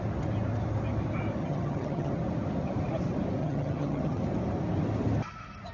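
Loud, steady low rumble of a moving vehicle, cutting off suddenly about five and a half seconds in.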